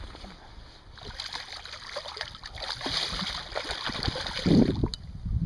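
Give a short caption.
Shallow river water splashing and lapping as a released salmon kelt is let go and swims off, with small scattered splashes.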